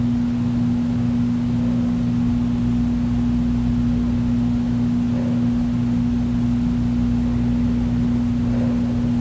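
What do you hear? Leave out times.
A steady, faint hum: one even, unchanging tone with weaker lower hum beneath it.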